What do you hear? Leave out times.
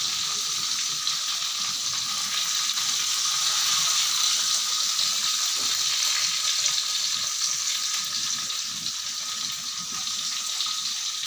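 Fish frying in hot oil in a wok over a gas burner: a continuous sizzle.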